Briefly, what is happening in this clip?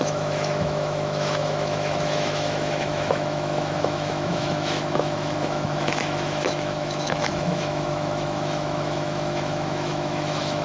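A cat's claws scratching and pawing at the edge of a carpet.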